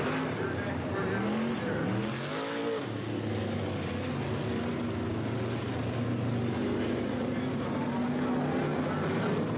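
Engines of several Super Street class race cars running hard around a dirt oval. The engine pitch rises sharply about one and a half seconds in as the cars accelerate, then holds as a steady drone.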